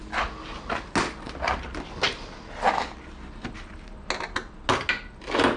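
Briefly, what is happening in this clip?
Parts of a flat-screen TV being handled and set down during a teardown, with scattered knocks and clicks.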